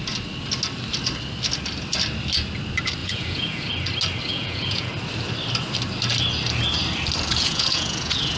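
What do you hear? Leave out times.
Scattered light metallic clicks and clinks of hand tools (socket, lug key) being handled and put away, over a steady low outdoor rumble.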